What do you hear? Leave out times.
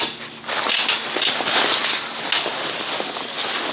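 Tent fabric rustling as it is pulled and stretched along the camper's side rail, with several sharp clicks of metal snap fasteners being pressed shut.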